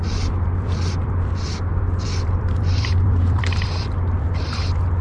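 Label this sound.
fly line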